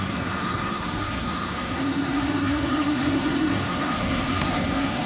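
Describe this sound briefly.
STM1325CH CNC router running with a steady mechanical hum and fixed tones.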